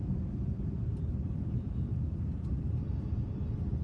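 Cabin noise inside a Boeing 787-9 during takeoff: a loud, steady, low rumble of the jet engines and the wheels rolling on the runway.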